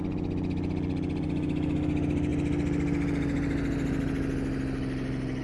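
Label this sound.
engine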